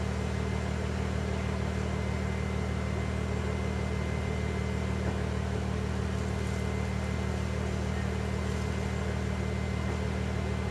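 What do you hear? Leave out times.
An engine idling steadily nearby, a constant low hum with a fine even pulse that does not change.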